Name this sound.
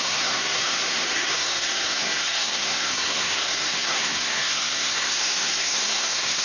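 frying dumplings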